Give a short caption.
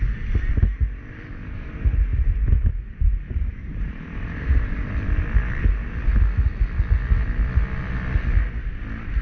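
Motocross dirt bike engine running hard through a race lap, its revs rising and falling, with heavy low rumble and wind buffeting on an onboard action-camera microphone.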